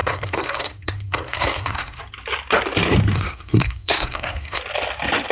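Loose plastic Lego parts being handled in a clear plastic tub: irregular clicking, clattering and crinkling of plastic, with a louder clatter about four seconds in as the tub is moved.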